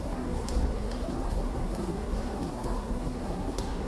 Moscow, B. Kozikhinskiy side-street - Big freeze is out!
Thaw after Big freeze.
Marantz PMD-661 int. mic.
15 February 2012